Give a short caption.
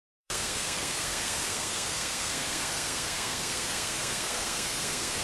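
Loud, steady static hiss fills the audio track in place of any court sound.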